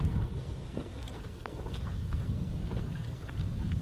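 Wind blowing across the microphone as a steady low rumble, with faint scattered ticks of water lapping.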